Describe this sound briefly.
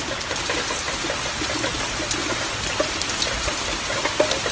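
Steady thunderstorm rain falling, with many separate drops striking close by as small sharp ticks.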